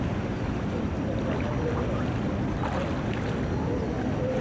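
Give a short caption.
Steady wash of water and wind on the microphone, with a few faint splashes from a swimmer in the pool.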